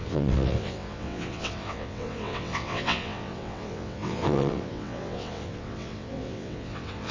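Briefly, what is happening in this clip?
Plastic bottles and caps being handled: a spray bottle's trigger head unscrewed and set down, caps taken off.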